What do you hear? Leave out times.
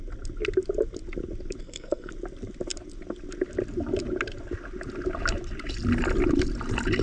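Water heard through a camera held underwater while snorkelling.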